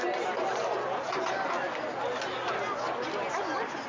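Many voices talking over one another in open-air chatter, with scattered sharp clicks.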